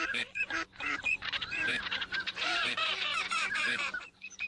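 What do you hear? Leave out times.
Ducks calling in quick, overlapping quacks and honks, a dense nearly continuous chorus broken by a few short pauses.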